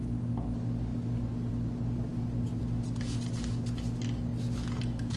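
Hard-alloy seal engraving knife cutting into a soapstone seal face: a run of short scratching strokes starting about two and a half seconds in, with one light knock near the end, over a steady low hum.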